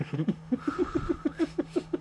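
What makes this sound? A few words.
laughter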